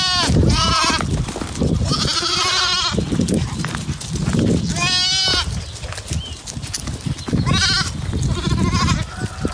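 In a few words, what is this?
lamb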